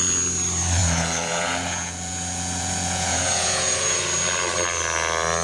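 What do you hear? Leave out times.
Radio-controlled model helicopter flying back and forth, its rotors and drive running steadily with a high whine on top. The sound swells and shifts as the helicopter moves nearer and farther.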